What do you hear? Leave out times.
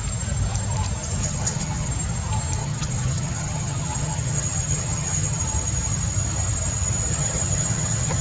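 Insects droning steadily at a high pitch over a low outdoor rumble, with faint short chirps now and then.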